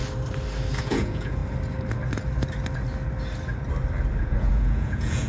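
Bus engine and road rumble heard from inside the cabin as the bus climbs a mountain road, with a sharp knock about a second in and a brief hiss a little past halfway.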